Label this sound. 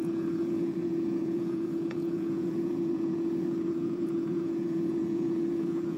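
air fryer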